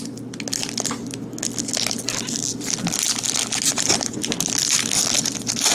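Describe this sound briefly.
Foil wrapper of a Topps baseball card pack crinkling and tearing as it is pulled open by hand, in an irregular run of sharp crackles.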